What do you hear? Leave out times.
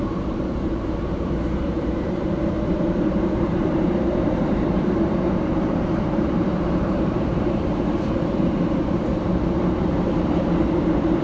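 Tokyo Metro Marunouchi Line 2000 series subway train running.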